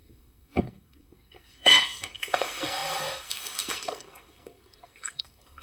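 A dull knock about half a second in, then a sharp clink of a metal fork against a ceramic plate, the loudest sound, followed by about a second of rustling and a few light taps.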